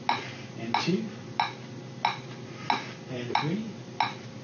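Metronome ticking at 92 beats per minute, a short sharp click about every two-thirds of a second.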